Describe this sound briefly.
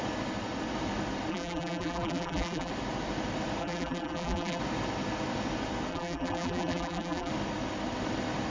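Cessna 172's piston engine and propeller running steadily, heard loud inside the cabin on final approach.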